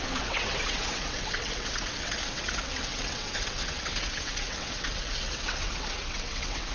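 Pool water splashing and trickling as seals swim at the surface: a steady hiss flecked with small crackling drops.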